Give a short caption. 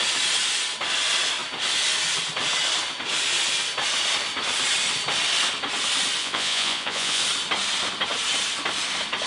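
Heisler geared steam locomotive working slowly with its cylinder cocks open.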